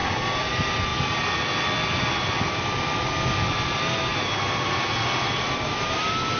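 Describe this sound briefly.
AL-KO EKS 2000/35 electric chainsaw cutting through a solid oak log: a steady motor whine with the rasp of the chain, its pitch wavering slightly under load.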